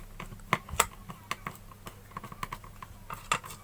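Irregular light clicks and taps of hard plastic and metal parts being handled, with the loudest click about a second in: an electric iron's plastic handle being fitted and a screwdriver working at the wire terminals inside it.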